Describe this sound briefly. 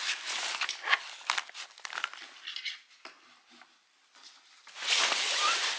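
Nylon ski bag fabric rustling and crinkling as gear is handled and packed into it.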